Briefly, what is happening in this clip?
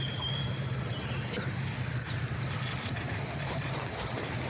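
Insects trilling steadily, with a few runs of short chirps about a quarter and about half way through.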